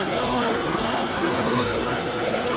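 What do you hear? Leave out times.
Steady background noise of a large indoor exhibit hall: a continuous even hiss with faint voices in the distance.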